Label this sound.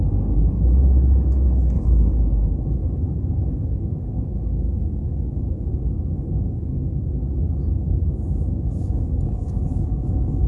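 car interior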